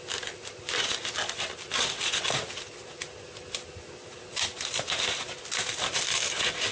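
Hands working EPP foam parts and hinges together, pushing the hinges into slots cut in the foam: irregular rubbing, scratching and crinkling, with two sharper clicks about a second apart in the second half.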